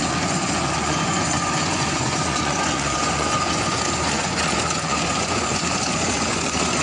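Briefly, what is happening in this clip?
Diesel tractor engine running steadily while pulling a rotavator that churns and chops the soil.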